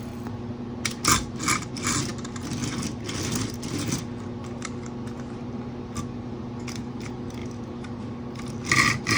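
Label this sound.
toy car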